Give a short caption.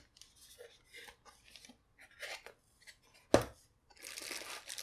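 Cardboard box and plastic bag packaging handled during an unboxing: a few knocks and taps of the box early on.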